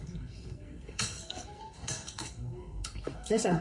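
A metal spoon clinks against a ceramic bowl about five times, sharp and short, as it scoops up soup. A voice begins shortly before the end.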